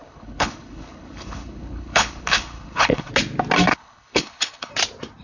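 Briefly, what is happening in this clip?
Machete chopping and splitting bamboo.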